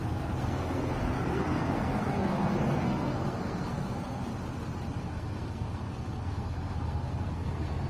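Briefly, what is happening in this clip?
Nissan Titan XD's Cummins turbo-diesel V8 idling steadily.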